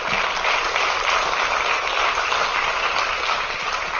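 Congregation applauding, faint and steady, thinning out near the end.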